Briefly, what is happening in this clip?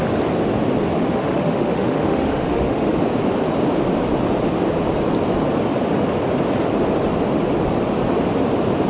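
Clear, shallow river flowing over a cobble riffle: a steady rush of water.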